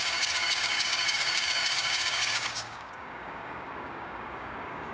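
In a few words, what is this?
starter motor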